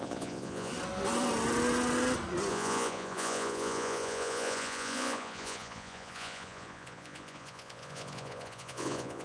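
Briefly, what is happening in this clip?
Yamaha Banshee twin-cylinder two-stroke quad engines revving and pulling through the gears, the pitch climbing and dropping back at each shift.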